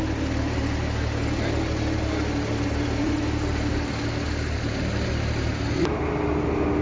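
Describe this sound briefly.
Porsche sports car engines running as cars drive slowly down the pit lane, a steady low rumble underneath.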